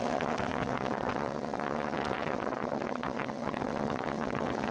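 Outboard motor running at a steady pitch, driving an inflatable PVC boat across choppy water, with small waves slapping the hull and wind buffeting the microphone.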